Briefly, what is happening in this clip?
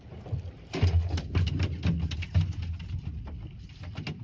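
A freshly landed barracuda thrashing on a boat deck: irregular slaps and thuds.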